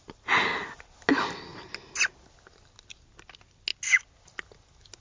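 Close-microphone kissing sounds: a few soft lip smacks and breaths, with sharp little clicks about two and four seconds in.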